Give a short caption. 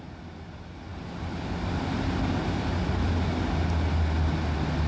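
Road traffic passing on a highway overpass, swelling and fading in three waves, the later two with a deep engine drone. Underneath is a steady rush from foaming floodwater rapids.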